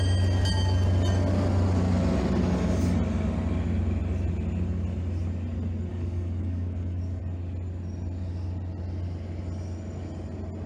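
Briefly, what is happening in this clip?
Diesel-hauled passenger train running through the station with a deep, steady rumble.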